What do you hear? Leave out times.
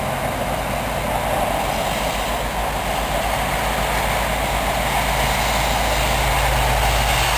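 InterCity 125 High Speed Train diesel power cars running as the trains approach, a steady engine rumble.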